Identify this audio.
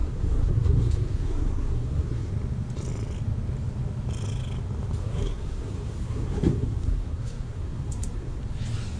Sound effects > Animals
My cat purring, recorded on blue yeti mic